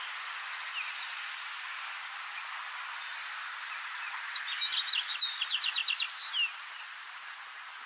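Songbirds singing over a steady hiss: a high, rapid trill near the start, then a burst of quick chirping notes about four and a half seconds in.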